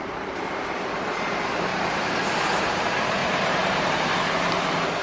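Diesel city bus driving past at low speed, its engine hum and road noise growing louder as it comes alongside, with a short hiss of air about two and a half seconds in.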